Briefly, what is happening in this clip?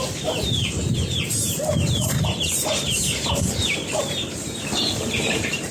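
A brood of young chicks peeping continuously.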